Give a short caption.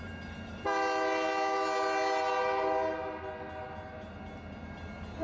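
Diesel freight locomotive's air horn sounding the grade-crossing signal: long, long, short, long.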